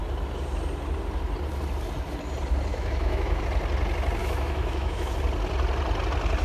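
Distant train approaching along the line: a steady rumble that grows louder about two seconds in.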